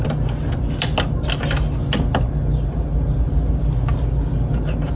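Light clicks of buttons being pressed on an Epson WorkForce WF-7210 printer's control panel while moving through its menu, a quick run of them in the first two and a half seconds and a few more later, over a low steady hum.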